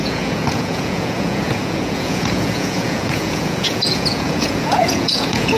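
Basketball game on a hard court: sneakers squeak in short bursts in the second half, and a basketball bounces sharply twice near the end.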